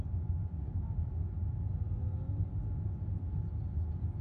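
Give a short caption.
Steady low drone of jet engines and rushing air inside an airliner cabin during the climb after takeoff, with a faint steady whine above it.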